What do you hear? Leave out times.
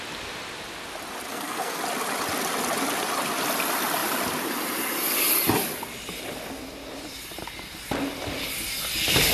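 Steady hiss of rain falling on a forest.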